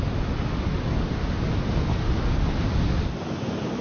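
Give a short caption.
Storm surf breaking and washing up a sandy beach, with strong wind buffeting the microphone.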